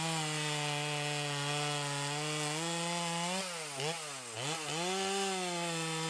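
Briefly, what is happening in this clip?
Muffler-modified Stihl MS290 converted to an MS390 with an aftermarket engine, a two-stroke chainsaw.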